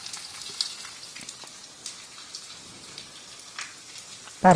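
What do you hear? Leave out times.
Garlic and curry leaves frying in ghee in a small kadai for a tempering: a faint steady sizzle with scattered fine crackles.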